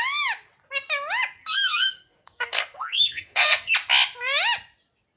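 Indian ringneck parakeet vocalizing in a quick string of about a dozen short, squawky calls over five seconds, each sliding up and down in pitch.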